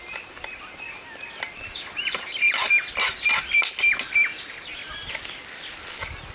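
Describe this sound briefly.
Knife chopping on a wooden cutting board in irregular sharp taps.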